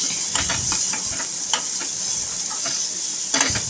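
Metal ladle stirring onions and green chillies frying in oil in a metal kadai: faint, scattered clicks and scrapes against the pan over a soft, steady sizzle, with a louder scrape near the end.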